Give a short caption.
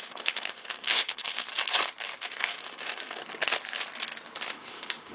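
Trading-card paper wrapper and card sleeve being torn open and handled, crinkling and rustling in quick irregular crackles.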